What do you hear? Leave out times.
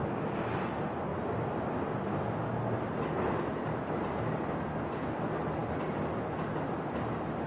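Steady mechanical rumble of steel-shop machinery, even and unbroken, with no distinct impacts.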